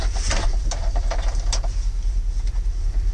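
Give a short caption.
Plastic interior panels of a truck sleeper's overhead storage cabinet knocking and clicking as the cabinet is lifted and fitted into place: many irregular short knocks and clicks over a steady low hum.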